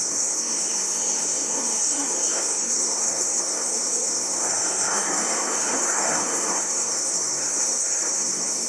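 Steady high-pitched chorus of insects. Beneath it, the faint running noise of a Keio 3000 series electric train rolling slowly away through the depot tracks swells briefly around the middle.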